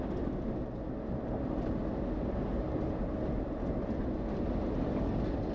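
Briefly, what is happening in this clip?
Mahindra Thar running along a rough road: a steady engine and road noise.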